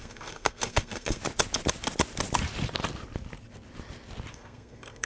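Quick run of small metal clicks and rattles as a pistol grip is worked off the base of a Hasselblad 500C/M camera, thick for the first three seconds or so, then thinning out.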